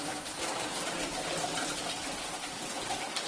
Mériel, France - Wandering Around the Source in a undergroud Quarry
Il y a une source dans les carrières abandonnées d'Hennocque, nous essayons de trouver notre chemin à travers les couloirs inondés.
Some of the tunnels of the abandonned Quarry Hennocque are flooded.
We are trying to find our way around the water source.
/zoom h4n intern xy mic